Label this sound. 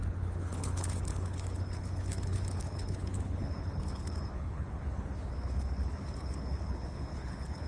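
insect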